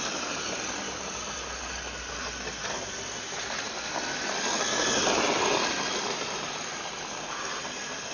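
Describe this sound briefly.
Brushless electric motor of an RC drift car (EZ Run 5.5T on an EZ Run S10 ESC) whining and surging in repeated bursts as the car accelerates and slides, with short drops in between when it eases off.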